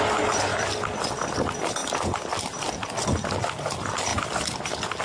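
Running footsteps on pavement, picked up close by a body-worn camera: a quick, uneven patter of boot strikes, several a second.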